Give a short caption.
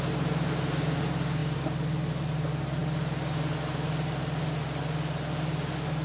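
A steady, low, sustained drone with a higher tone above it, layered over waves washing against rocks.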